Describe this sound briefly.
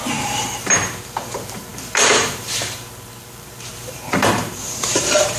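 Metal wrenches clanking as they are handled on a plywood board and against the stopped lathe's cast iron; about five separate knocks.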